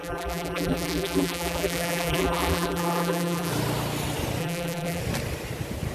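A motor engine passing by: a low hum swells to a peak about two and a half to three and a half seconds in and fades, with wind rumbling on the microphone.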